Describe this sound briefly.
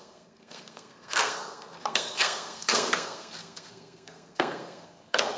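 Grey duct tape being pulled off the roll and torn in several short rasping rips, the strips pressed down onto foam insulation board.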